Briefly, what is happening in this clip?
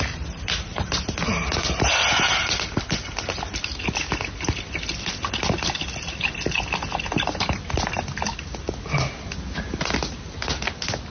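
Rustling and crinkling of plastic packaging and small clicks and knocks of camp cookware being handled over a backpacking stove.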